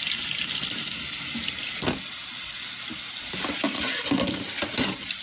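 Kitchen tap running over a silicone lick mat into a stainless steel sink as the mat is rinsed clean of food, with a few sharp knocks, the loudest about one and a half seconds in.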